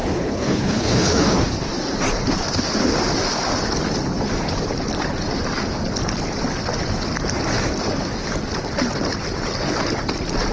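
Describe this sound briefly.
River-mouth surf washing and breaking over rock-breakwater boulders, in slow surges, with wind rumbling on the microphone.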